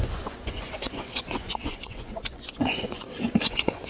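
Close-miked eating sounds: a person chewing and sucking grilled fish off the bones, with many short wet mouth clicks and smacks and a few brief low mouth noises about three seconds in.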